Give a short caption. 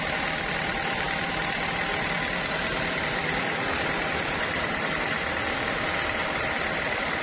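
Band sawmill running with no cut under way: its drive and free-running blade make a constant machine hum with a steady high whine that holds one pitch throughout.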